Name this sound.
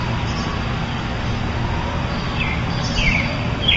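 bird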